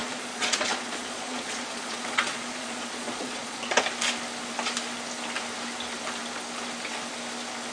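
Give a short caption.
Fries frying in oil in a small electric deep fryer, a steady sizzle under a low hum. A few light clicks and knocks come from seasoned raw shrimp being mixed by hand in a plastic tray.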